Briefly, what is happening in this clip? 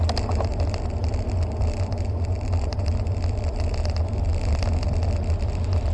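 Wind rushing over a bicycle-mounted camera's microphone while riding, a loud steady low rumble, mixed with the noise of passing road traffic.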